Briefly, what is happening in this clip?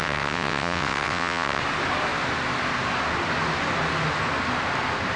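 Steady outdoor background noise, a low rumble and hiss that holds even throughout, with no distinct hoofbeats or other single sounds standing out.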